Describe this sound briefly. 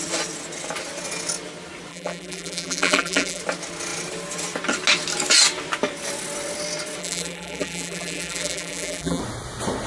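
A rag wiping wood stain onto a board, with scattered sharp clicks and knocks as the metal stain can and the wooden shelf are handled.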